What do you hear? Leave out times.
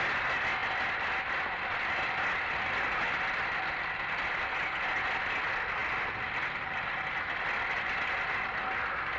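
Shopping cart being pushed over parking-lot asphalt, a loud steady rattle of its wheels and wire frame.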